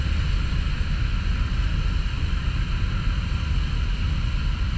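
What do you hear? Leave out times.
Steady cockpit noise of a Skyranger microlight's engine, propeller and rushing air on final approach and landing, a low drone under a constant hiss.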